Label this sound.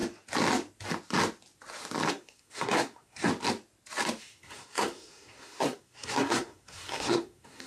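hairbrush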